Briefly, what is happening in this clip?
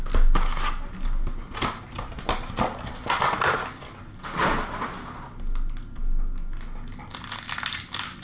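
Upper Deck SP Authentic hockey card packs being torn open by hand, their wrappers crinkling and the cards being handled.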